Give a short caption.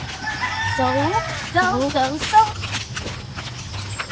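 A rooster crowing.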